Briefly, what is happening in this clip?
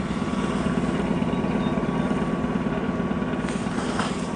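ED2T electric multiple unit running, heard from inside the carriage: a steady low hum from the motors and running gear over a haze of wheel and rail noise.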